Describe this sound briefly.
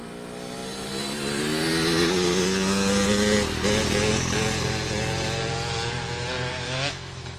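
A motorcycle riding past.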